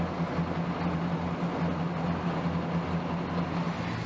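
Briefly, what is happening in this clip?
Diesel shunting locomotive engine running with a steady low hum.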